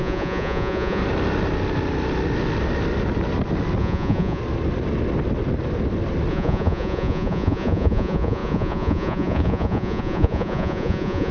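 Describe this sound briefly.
Rental go-kart engine running hard at racing pace, its pitch rising and falling repeatedly as the kart accelerates and slows, over a constant rush of noise.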